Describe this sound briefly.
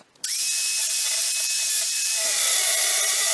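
Corded angle grinder cutting through a steel bicycle axle.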